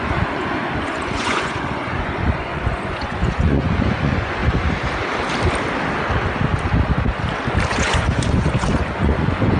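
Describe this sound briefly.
Wind gusting against the microphone in uneven low rumbles, over small waves lapping at a pebbly water's edge, with a few brief splashes.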